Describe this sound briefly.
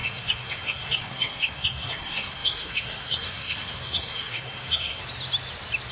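Cicadas and other insects droning steadily at a high pitch.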